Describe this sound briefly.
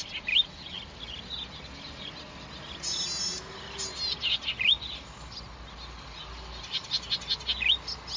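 Golden-headed cisticola singing: repeated phrases of sharp clicking notes and quick falling whistles.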